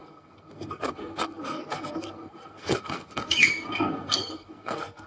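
Screwdriver working the metal terminal screws of miniature circuit breakers: a run of small clicks and scrapes, with a couple of short, higher-pitched squeaks about halfway through.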